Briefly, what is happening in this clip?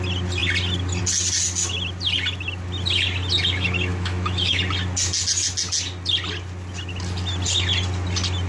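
Budgerigar hen and chicks chirping in the nest pot.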